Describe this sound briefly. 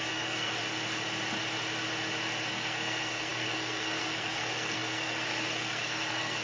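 Steady hum of a running electric fan, with a faint high whine and no change throughout.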